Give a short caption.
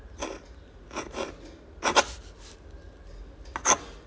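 Uni-ball Fine rollerball pen scratching across textured sketch paper as a signature is written: a quick run of short strokes.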